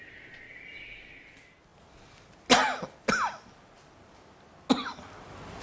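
A person coughing and clearing their throat: two coughs close together a little under halfway in, then another short one about two seconds later.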